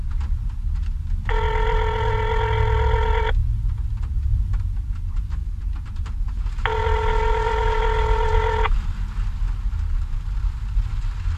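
Ringback tone of an outgoing phone call heard through a smartphone's speaker: two rings, each about two seconds long, about five seconds apart.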